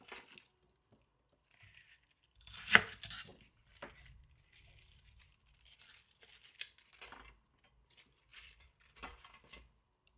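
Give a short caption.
Bok choy leaves being torn and snapped off the stem by hand.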